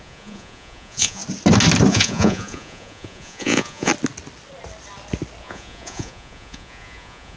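Handling and movement noise: a click, then a burst of rustling and knocking about one and a half seconds in, followed by a few softer rustles and scattered clicks.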